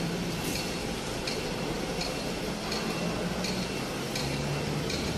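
Road ambience of vehicle engines idling and running under an elevated expressway, with a wavering low engine hum. A faint regular ticking sounds about once every three-quarters of a second.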